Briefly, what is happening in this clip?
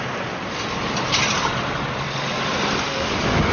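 Motor vehicle engines running in street traffic.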